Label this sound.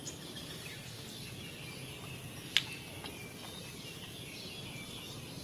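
birds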